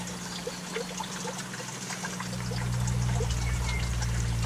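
Small wet clicks and smacks of grilled chicken being pulled apart by hand and chewed, over a low steady hum that grows louder about two and a half seconds in.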